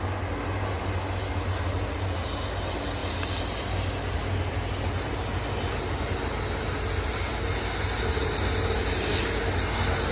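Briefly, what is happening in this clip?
Double-stack intermodal well cars rolling past with a steady clatter and rumble of steel wheels on rail.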